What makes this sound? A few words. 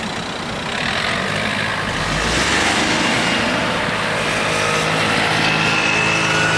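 train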